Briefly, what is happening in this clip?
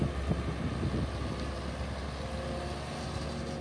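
Mini excavator's diesel engine running steadily under working load as the boom, arm and bucket swing and dig, with its tone shifting as the hydraulics work.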